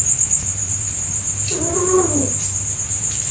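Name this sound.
cat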